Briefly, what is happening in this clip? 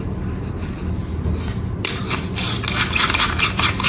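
Utility knife blade prying and scraping at the plastic housing of an LED bulb to lift out its LED board.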